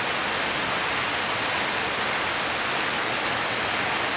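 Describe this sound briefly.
Steady rush of stream water.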